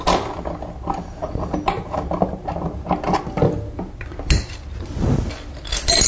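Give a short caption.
Locking pliers and metal plumbing parts clinking and clattering as the nut under a toilet fill valve is loosened and removed: many scattered small clicks and knocks.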